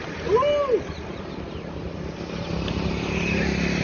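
Wind rumble on the microphone and road noise from riding along with a group of bicycles, with a low hum that grows louder toward the end. About half a second in comes one short call that rises and falls in pitch.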